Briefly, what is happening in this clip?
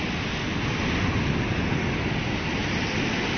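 Small sea waves breaking and washing up onto a sandy beach: a steady surf hiss with a few slightly louder swells.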